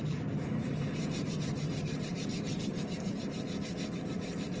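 Volvo truck's tandem drive-axle tyres spinning and scrubbing on a smooth, rain-wet road, a rapid regular rubbing over the engine's low hum. The wheels are losing grip on the slippery surface, which a tandem axle tends to do.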